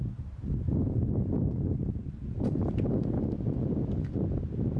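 Outdoor wind buffeting the camera microphone, a rough, rumbling rush that carries on steadily after a brief drop right at the start.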